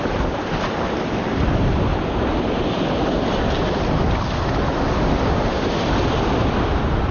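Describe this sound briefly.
Wind buffeting the microphone over the steady rush of surf breaking on a beach.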